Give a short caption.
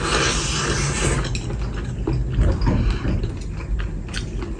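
Two people chewing and biting into pieces of spicy braised chicken (dak bokkeumtang) close to the microphone: a scatter of short, wet mouth clicks and smacks.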